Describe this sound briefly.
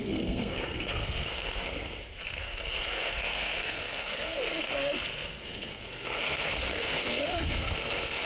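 Skis sliding and scraping over packed snow while skiing downhill, with wind rushing over the camera microphone as a steady hiss and rumble.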